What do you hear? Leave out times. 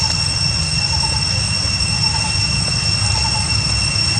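Outdoor ambience: a steady high-pitched whine over a low rumble.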